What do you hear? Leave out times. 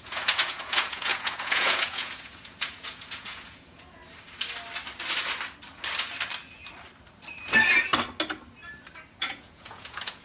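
Irregular rustling and handling noises of sublimation paper and neoprene pieces around a heat press.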